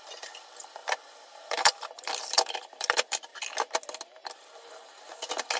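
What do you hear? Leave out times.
Dishes and cutlery being washed and set in a metal dish-drainer rack: many sharp clinks and knocks of crockery and utensils against each other and the rack.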